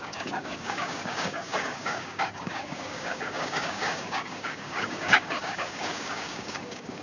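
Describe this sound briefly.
Dogs panting fast and hard from running, close to the microphone.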